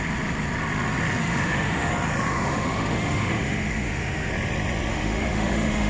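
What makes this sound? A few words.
tractor engine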